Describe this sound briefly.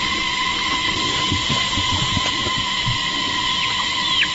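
A chick chirping.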